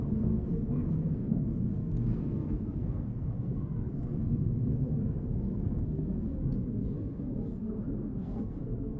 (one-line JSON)
{"title": "Kostel svatého Ignáce Velikonoční mše - Easter Mass, people leaving the church", "date": "2013-03-28 19:19:00", "description": "The end of a worship in the church of Saint Ignatius at the Charles Square. Last evening before Easter during the Mass the bells sounds and after they get silent -\"fly to Rome\". The sound of bells until the Great Friday vigilia is replaced by clappers and rattles. During the Mass celebrated by the Jesuits, whom the church belongs was rattling discreetly suggested by two boys rhythmically klicking during the procession to the altar.", "latitude": "50.08", "longitude": "14.42", "altitude": "217", "timezone": "Europe/Prague"}